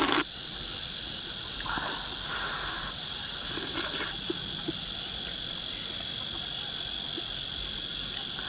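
A steady, high-pitched chorus of insects runs throughout. Over it come a short slurp of soup from a ladle at the start, soft eating sounds about one and a half seconds in, and another slurp near the end.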